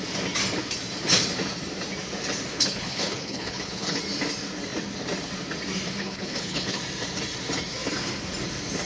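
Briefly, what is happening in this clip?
Freight train of covered hopper cars rolling past close by: a steady rumble of steel wheels on the rails with irregular clicks and clacks as the wheels pass over the track.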